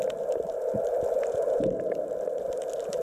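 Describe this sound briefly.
Underwater sound picked up by a camera's microphone while submerged: a steady muffled rushing with many scattered sharp clicks throughout.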